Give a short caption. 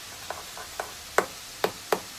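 A metal spoon clinking quickly and irregularly against a small stainless steel bowl as miso is stirred and dissolved into a black vinegar seasoning mix.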